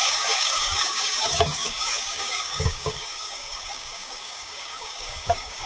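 Waterfall: a steady rushing hiss of falling water that slowly fades, with a few low thumps.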